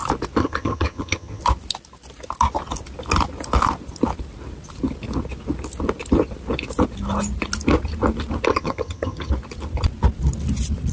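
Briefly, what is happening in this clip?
Close-miked eating sounds: wet, crackly mouth sounds of eating a creamy clay paste off a spoon over a low steady hum.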